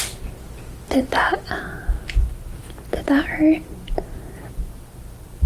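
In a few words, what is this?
duct tape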